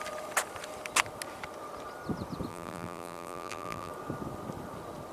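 Soft footsteps on a paved path with two sharp clicks about half a second in, under a faint steady high-pitched tone.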